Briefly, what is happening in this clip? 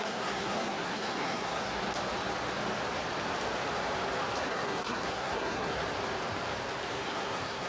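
Steady rain falling and spattering on surfaces: an even hiss dotted with many small, sharp drop ticks.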